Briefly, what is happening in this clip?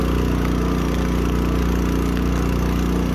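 Small boat engine running steadily at constant speed: an even, unbroken drone.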